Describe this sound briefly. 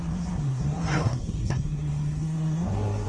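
Jet ski engine running hard through breaking surf, its pitch dropping and rising several times as the throttle is eased off and opened again over the waves, with rushing water and wind on the microphone.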